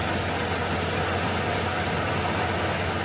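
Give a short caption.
Claas Lexion combine harvester running steadily while cutting wheat with its Claas Vario header: a constant low engine and machinery hum with an even hiss over it.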